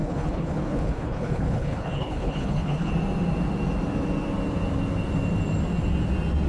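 Steady low rumbling drone, with a faint thin high tone coming in about two seconds in.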